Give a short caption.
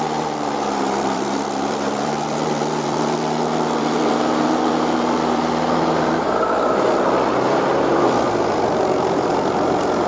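Diesel engines of a Mahindra tractor and a backhoe loader running under load, the engine pitch rising and falling a few times as the tractor pulls a loaded trolley out of mud with the backhoe pushing.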